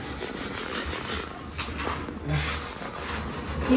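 A hand rasp scraping over a white strip of building material in repeated strokes.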